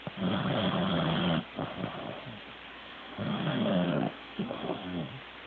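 A corgi snoring in its sleep: two long snores about three seconds apart, each followed by a shorter, softer breath.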